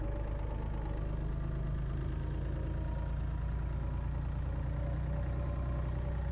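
Massey Ferguson 135 tractor's diesel engine running at a steady speed while the tractor is driven, heard from the driver's seat.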